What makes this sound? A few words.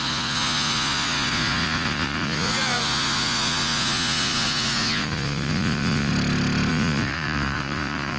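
electric drill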